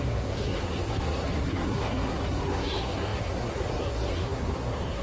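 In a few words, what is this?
wind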